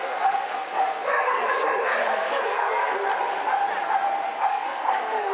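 A dog barking and yipping over the talk of people around the ring.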